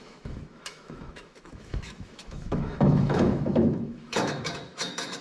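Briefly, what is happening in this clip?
Sheet-steel gusset plates clinking and knocking against each other and against the steel roll-cage tubes as they are held up to the cage.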